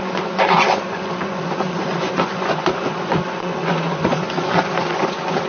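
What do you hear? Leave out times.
Adidas 4ATHLTS duffel bag being handled, with zippers drawn in short scratchy runs and its fabric and straps rustling.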